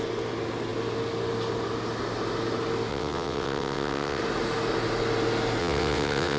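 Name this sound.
car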